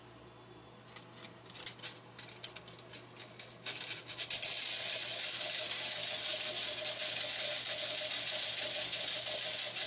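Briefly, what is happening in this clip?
Small plastic clicks and taps as a homopolar motor is put together from a 3D-printed holder, an AA battery and disc magnets.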